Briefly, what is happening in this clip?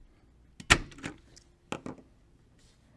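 Parts of a Square D size 00 motor starter being fitted and screwed back together by hand: irregular clicks, taps and clatter of plastic and metal.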